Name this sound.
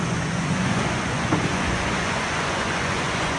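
boat engine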